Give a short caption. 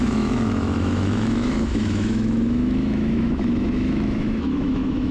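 KTM Adventure R's parallel-twin engine under way.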